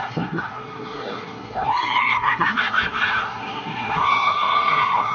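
A rider screaming twice on a moving theme-park ride, two long, high calls of about a second each, over the rumble of the ride and crowd noise.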